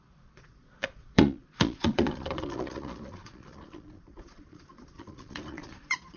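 A small ball knocking on and rolling across wooden deck boards while a toy poodle puppy runs after it, with thuds on the deck and a rumbling roll that slowly fades. Two short high squeaks and another thud come near the end.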